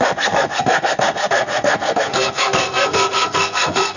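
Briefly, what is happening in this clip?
Coping saw cutting spalted beech by hand with rapid back-and-forth strokes.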